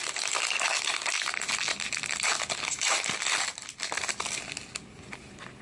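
A 2017 Topps Chrome foil card pack wrapper being torn open and crinkled, a dense crackling for about four seconds, then fading to soft rustling as the cards come out.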